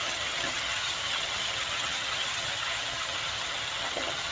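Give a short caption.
Ridge gourd cubes frying in oil in an iron kadai: a steady sizzling hiss with a few small clicks.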